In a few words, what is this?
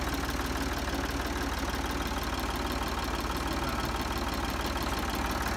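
tractor engine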